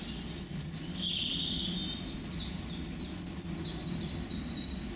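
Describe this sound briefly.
Small songbirds singing.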